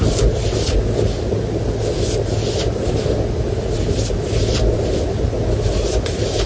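Soft, faint scratching and rustling of a metal crochet hook drawing yarn through stitches, coming in irregular strokes about twice a second, over a steady low room hum.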